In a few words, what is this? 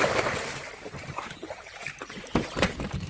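fish splashing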